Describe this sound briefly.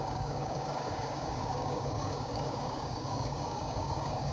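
Sun Joe MJ502M 20-inch manual reel mower being pushed through grass, its spinning reel blades whirring steadily as they cut.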